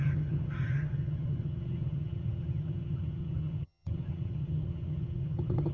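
Two short bird calls in the first second over a steady low hum from the outdoor wildlife-cam microphone. The sound cuts out for an instant about four seconds in, and a buzzy, rapidly pulsing rattle starts near the end.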